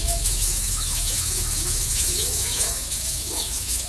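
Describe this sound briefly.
Water spraying from a garden hose nozzle onto a wet tiled floor, a steady hiss.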